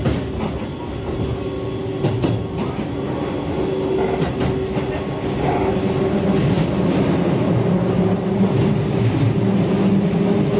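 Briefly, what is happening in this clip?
Cabin of a Keio Line electric commuter train running: wheel-on-rail rumble with a few rail clacks and steady humming tones from the drive.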